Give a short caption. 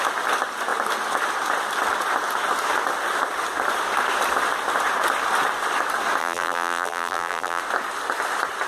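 Audience applauding steadily: a dense, continuous clapping with no let-up.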